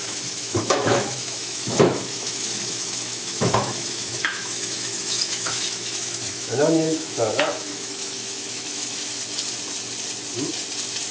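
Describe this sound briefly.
Crumb-coated chicken breasts frying in a pan, a steady sizzle, while a knife knocks irregularly on a wooden chopping board as an onion is cut.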